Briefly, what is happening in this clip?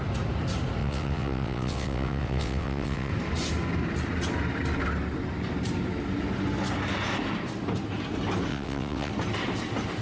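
CC 201 diesel-electric locomotive moving slowly close by, its diesel engine running steadily while the wheels give many sharp clicks and clanks on the rails.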